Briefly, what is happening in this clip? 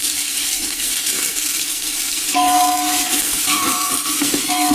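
Sliced onions and green chillies sizzling in hot mustard oil in a metal pot.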